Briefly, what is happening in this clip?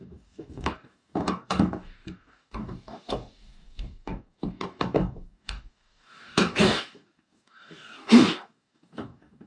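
Hand screwdriver turning screws into a washing machine's plastic dispenser housing: small clicks, scrapes and light knocks of plastic.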